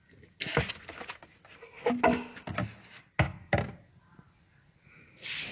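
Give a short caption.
Hard plastic car-interior parts being handled: a string of separate knocks and clatters as the rear shelf speaker enclosure and trim pieces are moved.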